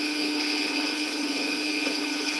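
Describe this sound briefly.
Dremel rotary tool running steadily at high speed with a high-pitched whine, its carving burr grinding into the edge of a wooden rose petal.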